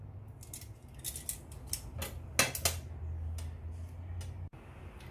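Metal serving tongs and cutlery clinking and scraping against ceramic plates, a run of sharp clicks over the first three seconds, over a low steady hum.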